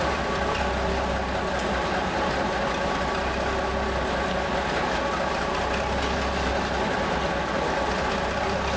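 Diesel locomotive engine idling steadily: a constant low rumble with a steady hum over it.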